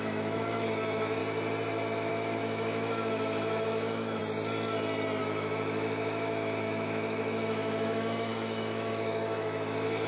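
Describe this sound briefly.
An engine running steadily at a constant speed, with no revving or change in pitch.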